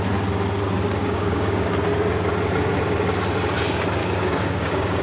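MAN TGS 26.480 truck's six-cylinder diesel engine idling steadily, with a brief hiss about four seconds in.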